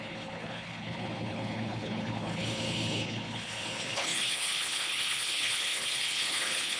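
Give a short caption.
Toshiba TMD-13 CNC vertical boring mill running: a steady low machine hum.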